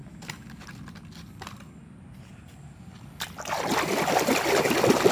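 A hand sloshing and splashing in a pool of water, rinsing a muddy plastic toy. The splashing starts suddenly about three and a half seconds in, after a few faint knocks.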